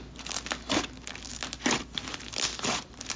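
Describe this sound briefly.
Hands squishing and kneading a squishy, creamy pink clay slime, giving irregular sticky crackles and pops.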